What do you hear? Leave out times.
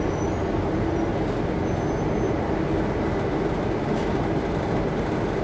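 Inside a moving city bus: a steady drone of engine and road noise.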